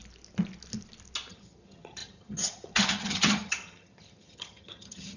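Close-miked wet eating sounds from a mukbang of birria tacos: chewing and squishy mouth sounds, with several short, sharp sounds spread a second or so apart.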